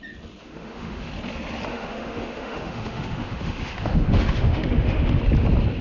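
Mountain bike riding over a dry trail covered in fallen bamboo leaves: tyre noise and rattles from the bike, with wind buffeting the camera's microphone. It gets louder and rougher about four seconds in.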